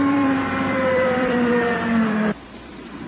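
Machinery of the Lance loader transporter whining steadily, its pitch sliding slowly down as it winds down, then cutting off suddenly about two-thirds of the way in.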